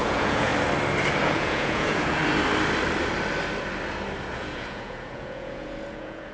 Da'an District, Taipei - Construction, traffic noise
Construction, traffic noise, Sony ECM-MS907, Sony Hi-MD MZ-RH1